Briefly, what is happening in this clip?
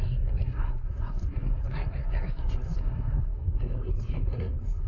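Steady low rumble of road and engine noise inside a moving car's cabin, with bits of talking over it.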